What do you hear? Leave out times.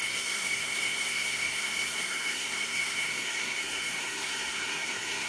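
Braun food processor's motor running steadily with a high whine over a hiss, its blade chopping green chillies and oil into a paste.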